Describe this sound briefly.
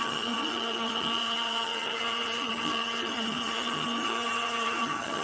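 An Inventables CNC router is carving a bottle-opener outline into a wood board. The spindle gives a steady high whine. Under it, a lower motor pitch glides up and down over and over as the stepper motors speed and slow the gantry along the curves.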